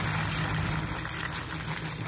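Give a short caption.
Mixed bird seed poured from a plastic bag into a clear plastic feeder hopper, the seeds pattering on the plastic in many small, quick ticks. A steady low hum runs underneath.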